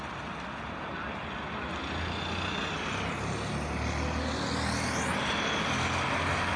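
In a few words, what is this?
traffic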